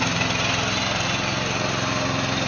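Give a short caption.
Remote-controlled tracked mower's Loncin 9 hp single-cylinder petrol engine running steadily as the machine cuts through tall grass.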